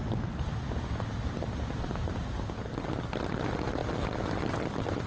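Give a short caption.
Rain falling steadily, with many drops hitting the ground and rocks.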